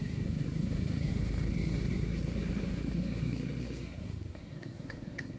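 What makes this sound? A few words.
vehicle engine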